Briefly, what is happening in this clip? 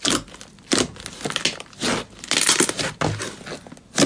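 Hands squeezing and stretching slime: rapid, irregular sticky clicks and pops from squished fluffy slime.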